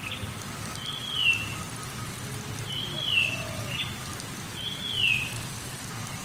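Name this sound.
bird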